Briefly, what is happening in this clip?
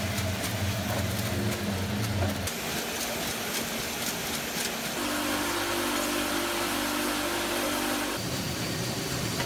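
Electric motors of a potato chip processing line running steadily: a potato slicing machine and slice conveyors, with a constant low hum.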